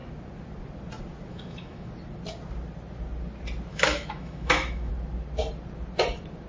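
Low steady hum of a quiet room, with scattered sharp clicks; the two loudest come about four and four and a half seconds in.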